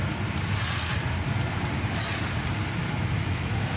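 Olive mill machinery running: the stone edge-runner millstones turning in their pan over crushed olives make a steady, loud, low rumble, with two short swells of hiss.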